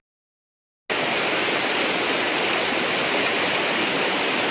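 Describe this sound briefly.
Steady rushing of whitewater pouring over a low river ledge into a foaming hole.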